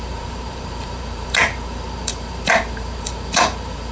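Fingers poking and squeezing clear slime, giving sharp clicking pops as trapped air is pressed out: three loud clicks about a second apart in the second half, with a fainter one between the first two.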